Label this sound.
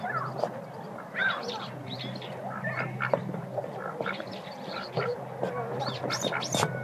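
duck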